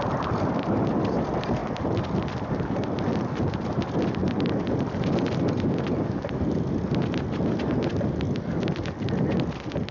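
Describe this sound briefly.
Wind buffeting a phone microphone on a moving mountain bike, with frequent rattling clicks as the bike rolls over cracked, patched asphalt.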